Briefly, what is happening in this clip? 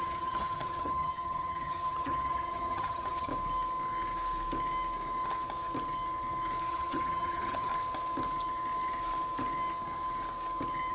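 Printer running continuously as it prints a long run of shipping labels: a steady whine with light ticks.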